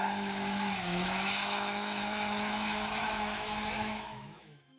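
Turbocharged Mazda Miata drifting: the engine holds steady high revs, with a brief dip about a second in, over the hiss of sliding tyres. The sound fades out near the end.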